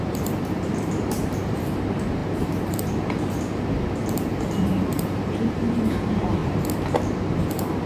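Scattered light clicks from computer mice and keyboards, several a second at irregular intervals, over a steady low room hum.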